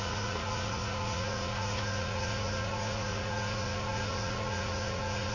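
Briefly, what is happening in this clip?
Belmash DS260-W drum sander running unloaded: a steady electric motor hum with a few fainter, higher steady whining tones, the machine running so that its conveyor belt's tracking can be adjusted.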